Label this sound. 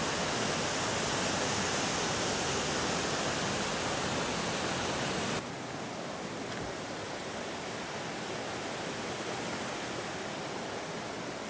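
stream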